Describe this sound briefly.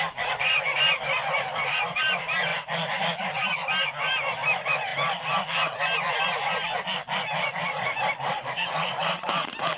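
A flock of grey domestic geese honking and cackling nonstop, many calls overlapping.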